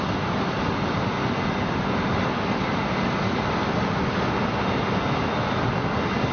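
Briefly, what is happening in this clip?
Case IH Axial-Flow combine running under load while harvesting corn: a steady engine and machinery drone with a few steady high whines.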